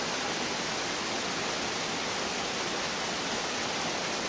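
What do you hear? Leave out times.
Waterfall pouring over rock ledges into a pool: a steady, even rush of falling water.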